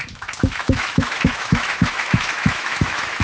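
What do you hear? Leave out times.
Audience applauding.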